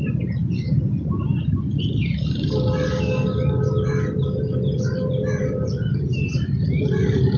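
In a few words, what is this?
birds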